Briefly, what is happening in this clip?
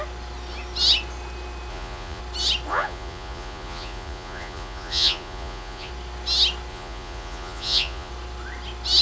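Bird calling.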